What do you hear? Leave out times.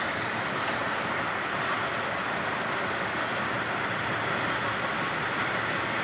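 Steady noise of heavy machinery working in an open-pit quarry: excavator and dump truck engines heard at a distance.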